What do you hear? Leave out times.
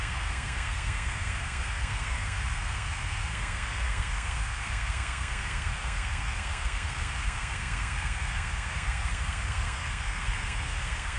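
Steady background noise ambience: an even hiss with a deep rumble beneath it, unchanging throughout.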